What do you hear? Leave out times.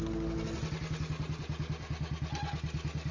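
Royal Enfield single-cylinder motorcycle engine idling with an even, rapid pulse.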